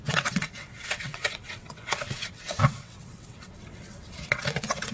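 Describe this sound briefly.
Deck of oracle cards being shuffled by hand: faint, irregular soft clicks and short rustles of card sliding against card.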